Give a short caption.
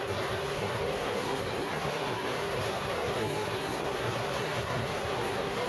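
Roar of a big Colorado River rapid: a steady, loud rush of crashing whitewater.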